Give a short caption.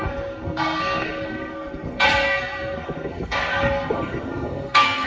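A single church bell, bell I of the cathedral's ring of four, rung for the hour of None.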